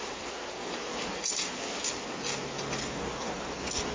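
Close-miked chewing of noodles and crispy pork: a few short, crisp clicking and crackling mouth sounds in the second half, over faint room noise.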